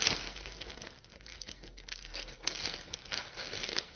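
Packaging crinkling and rustling as the product is handled and unwrapped, in irregular crackling bursts with the loudest at the very start.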